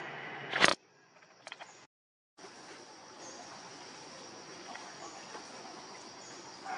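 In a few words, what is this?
insects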